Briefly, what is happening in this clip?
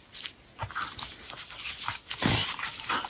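Two dogs play-fighting in dry grass: faint scuffling and rustling.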